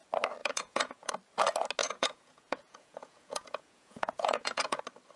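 Small metal clicks and clinks in quick clusters as a hex nut is turned off the threaded lamp nipple by hand inside a Corvette C5 mirror base, the nut and fittings knocking against the metal pedestal.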